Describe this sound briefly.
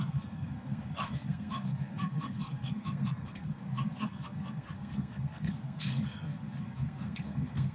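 Felt-tip pen scratching across paper in runs of short, quick strokes, over a steady low hum.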